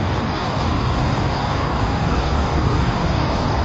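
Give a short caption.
Insects chirping steadily, a high continuous trill over an even outdoor hiss.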